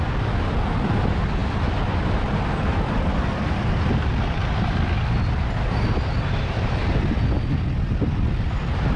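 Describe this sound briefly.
Steady street traffic noise and rushing air on an action camera's microphone, heard from a moving fixed-gear bicycle.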